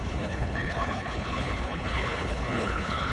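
Dogs yipping and barking in short calls over a background of crowd chatter, loudest near the end.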